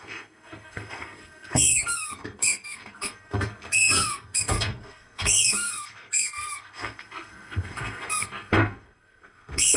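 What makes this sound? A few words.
squeaky toy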